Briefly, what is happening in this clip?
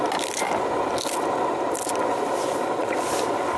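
Irregular scrapes and clicks of spoons and tableware over a steady hiss.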